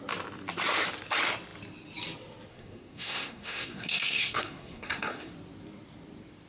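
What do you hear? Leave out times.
Metal spray-paint cans clinking and knocking as they are handled, in irregular bursts of clicks and short scraping noises.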